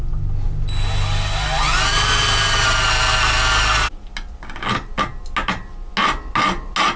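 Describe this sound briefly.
Power drill running and boring a hole through a metal bicycle handlebar for the throttle clamp's locating pin.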